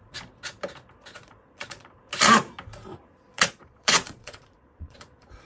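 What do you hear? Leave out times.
Irregular sharp clicks and knocks of metal parts being handled while the securing screw is fitted into the top of a combi boiler's casing.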